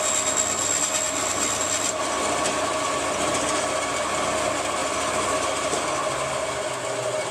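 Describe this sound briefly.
Woodworking band saw switched on with a sudden start and running steadily.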